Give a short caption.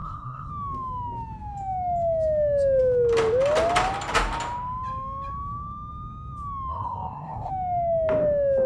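Emergency-vehicle siren wailing.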